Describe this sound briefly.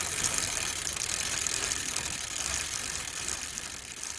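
Bicycle freewheel hub ratcheting.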